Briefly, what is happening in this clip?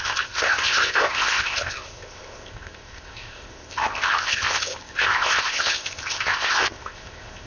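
Shallow stream water splashing and trickling as hands work in it, coming in irregular louder spells with quieter stretches of flowing water between.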